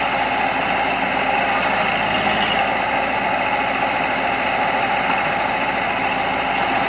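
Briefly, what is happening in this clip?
Heavy diesel engines of a tipper lorry and a backhoe loader idling steadily.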